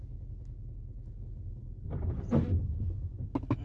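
Steady low rumble inside a car's cabin, with a few knocks and clicks in the second half.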